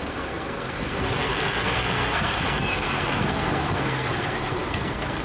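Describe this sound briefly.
Cars driving slowly past at close range, engines running, with a swell of engine and tyre noise as one goes by.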